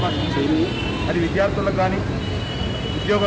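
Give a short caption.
A man speaking continuously into press microphones, with a steady low background rumble underneath.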